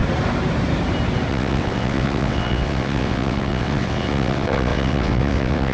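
Forklift running steadily while its hydraulics swing the Cascade tri-lateral carriage and forks through their turn, with a single sharp knock about four and a half seconds in.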